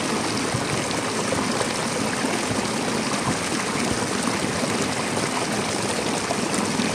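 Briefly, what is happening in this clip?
A mountain stream running steadily.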